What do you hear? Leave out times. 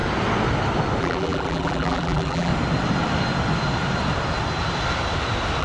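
Twin jet engines of an Airbus A330-200 at takeoff thrust, a continuous roar heard from the ground.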